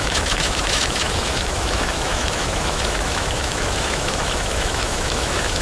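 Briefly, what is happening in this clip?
Road bicycle rolling on asphalt: a faint steady hiss.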